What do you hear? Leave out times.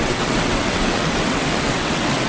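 Water rushing steadily.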